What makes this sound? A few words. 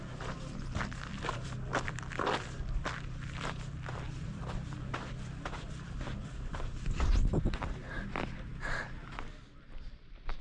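footsteps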